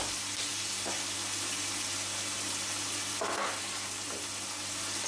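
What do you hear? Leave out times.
Chicken and potato pieces sizzling steadily in oil in a wok.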